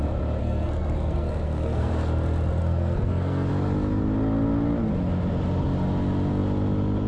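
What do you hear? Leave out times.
Suzuki V-Strom 650's V-twin engine running under way, its note rising and falling with throttle and gears over a steady rushing noise.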